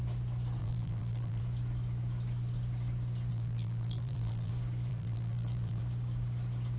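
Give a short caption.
A steady low hum, with faint scratching of an alcohol marker's felt tip over paper as a rose is coloured and blended.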